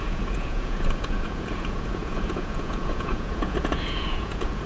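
Toboggan sled clattering down a metal toboggan chute: a quick run of small clicks and knocks over a low rumble, with one louder knock about half a second in.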